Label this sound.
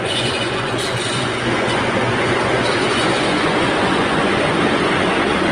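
factory machinery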